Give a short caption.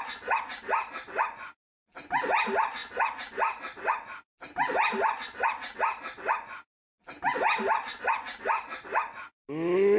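An animal calling.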